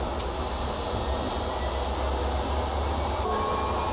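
Karlsruhe tram running along the track, heard from inside at the front: a steady low rumble of wheels on rail. A single sharp click comes about half a second in, and a faint whine joins about three and a half seconds in.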